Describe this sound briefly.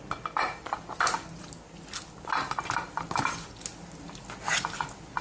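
A plastic spatula mixing raw chicken pieces coated in turmeric in a plastic colander: irregular clusters of knocks and scrapes as the spatula hits and drags against the container.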